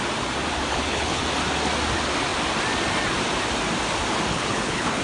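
Atlantic Ocean surf breaking onto the beach: a steady, even rush of waves.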